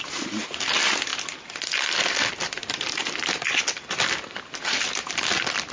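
Clear plastic zip-top bags crinkling and rustling as they are picked up and handled, in irregular bursts.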